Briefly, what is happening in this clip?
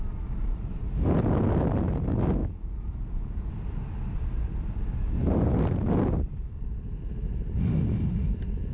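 Wind rushing over the microphone of a falling payload's onboard camera.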